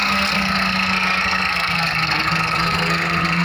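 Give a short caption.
Massey Ferguson 375 tractor's four-cylinder diesel engine working under load as its front blade pushes soil and rocks.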